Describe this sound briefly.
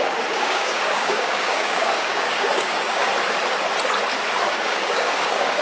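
Shallow river water rushing over stones, a steady splashing flow.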